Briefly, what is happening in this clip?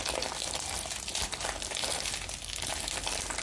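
Thick clay-and-Vaseline slime being kneaded, squeezed and stretched by hand: a steady run of sticky crackles and squishes.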